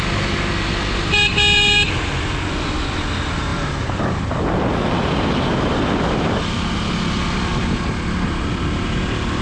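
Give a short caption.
Motorcycle engine running steadily under wind noise while riding, with a vehicle horn sounding three short times.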